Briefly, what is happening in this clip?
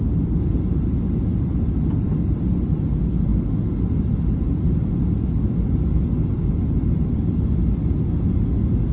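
Steady low rumble of cabin noise inside a Boeing 737-800 on its descent to land, the engines and rushing air heard from a window seat over the wing.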